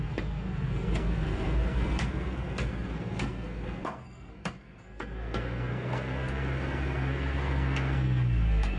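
Heavy butcher's cleaver chopping goat meat on a wooden log block: a string of sharp chops, roughly one every half second to a second, with a pause of about two seconds near the end. A steady low engine rumble from road traffic runs underneath, growing louder near the end.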